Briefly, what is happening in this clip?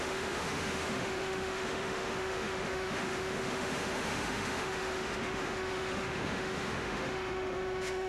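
Apprentice S15e's electric motor and propeller whining at a steady pitch, heard from a camera riding on the plane, under loud wind rushing over the microphone.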